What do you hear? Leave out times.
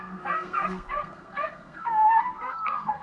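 A pack of hunting dogs giving tongue: many overlapping yelps and yips, the cry of hounds running a wild boar's trail in a drive hunt.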